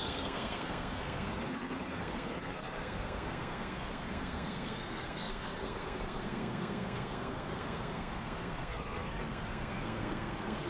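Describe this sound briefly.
Outdoor ambience with a steady hiss and small birds calling.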